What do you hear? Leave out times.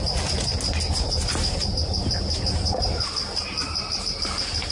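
Insects chirping in a steady, fast, even pulse, faint against a low background rumble, with a few scattered clicks.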